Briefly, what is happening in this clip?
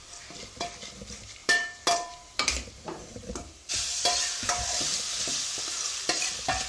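Steel spoon scraping and knocking against a steel kadai as a hot ghee tempering is scraped into cooked foxtail millet pongal.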